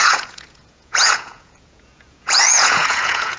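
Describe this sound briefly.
Brushed 540 electric motor and drivetrain of a WLToys A959-B 4WD RC buggy whining as it is throttled up and down, in about eight separate bursts with abrupt silent gaps between them.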